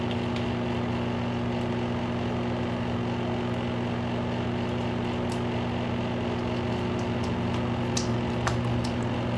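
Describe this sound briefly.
A steady machine hum holding several constant low pitches, with a few faint clicks over it.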